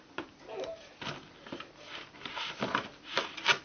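Clear plastic clamshell grape container crackling and clicking as green grapes are handled and pulled off the bunch inside it, with irregular rustles that grow denser and louder in the second half as the plastic lid is lifted.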